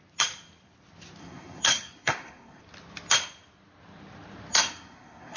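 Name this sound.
axe chopping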